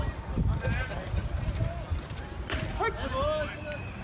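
Scattered voices of players and spectators calling out around a baseball field, with one sharp pop about two-thirds of the way through.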